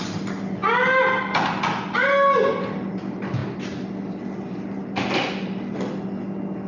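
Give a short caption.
Plastic toys being handled on a table: scattered taps and clacks at irregular intervals over a steady low hum.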